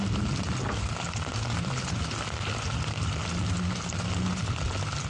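Drizzle pattering on the sea and the boat: a steady hiss of falling drops broken by many small ticks, over a low steady hum.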